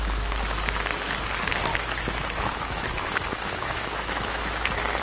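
Heavy rain falling on a river's surface and its stony bank: a steady hiss thick with small drop ticks.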